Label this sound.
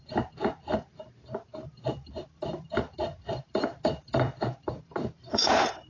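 glass bottle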